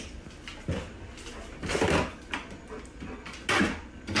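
A dog pulling open a refrigerator door by a towel tied to its handle: a handful of short knocks and rustles, the loudest about two and about four seconds in.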